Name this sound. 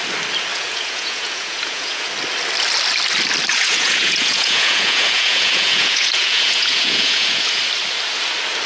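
waves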